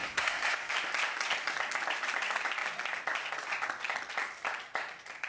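Audience applauding, a dense patter of many hands clapping that starts at once and dies away near the end.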